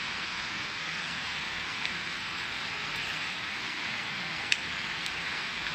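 Steady rain falling on trees and foliage, an even hiss, with one short sharp tick about four and a half seconds in.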